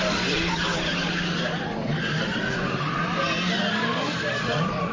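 Two drift cars' engines revving up and down at high throttle while their rear tyres skid and smoke through a tandem drift.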